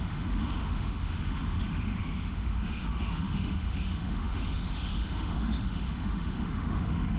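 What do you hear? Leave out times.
Avro Vulcan's four Olympus jet engines heard as a low distant rumble that slowly grows louder.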